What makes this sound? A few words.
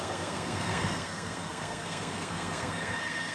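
diesel locomotive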